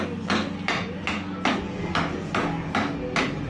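Hammer driving a screwdriver into a stuck engine oil filter to twist it loose without a filter wrench. About ten sharp blows land in a steady rhythm of roughly two and a half a second.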